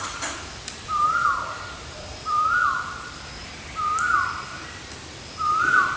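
A bird calling over and over, about every second and a half: the same short whistled note each time, rising briefly, then dropping away.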